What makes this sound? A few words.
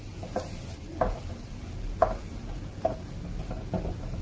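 spatula stirring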